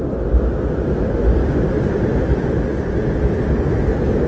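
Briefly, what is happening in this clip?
Low, steady rumbling roar of sound-design noise with no clear pitch, slowly growing louder.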